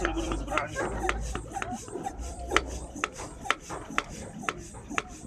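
Hand-operated vacuum pump being worked in steady strokes, sucking the air out of a rescue vacuum mattress so that it stiffens around the patient. Each stroke gives a sharp click, about two a second, with a rasping rub between them.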